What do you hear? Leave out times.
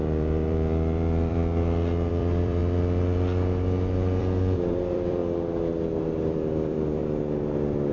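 Yamaha R15M's single-cylinder engine through a loud aftermarket full-system exhaust, accelerating hard through the gears.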